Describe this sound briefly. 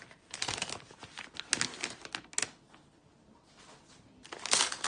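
Clear plastic packaging crinkling and rustling as it is handled and opened.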